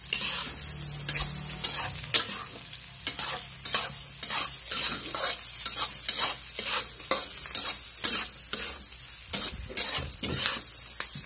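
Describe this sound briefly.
A sauté sizzling in a frying pan while a utensil stirs it, with many quick scrapes and taps against the pan throughout.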